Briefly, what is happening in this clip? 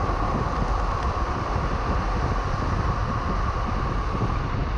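Steady rush of wind over the microphone with the drift trike's wheels rolling on asphalt at speed on a downhill run.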